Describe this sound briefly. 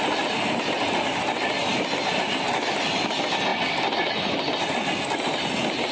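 LHB passenger coaches passing close at speed: a steady loud roar of wheels on rail with clickety-clack over the rail joints.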